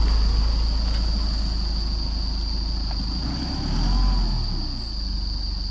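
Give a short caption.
Isuzu D-Max 3.0 Ddi four-cylinder turbodiesel running at low revs as the 4x4 pickup crawls down a muddy, grassy slope, with a steady high-pitched whine over it and a short knock late on.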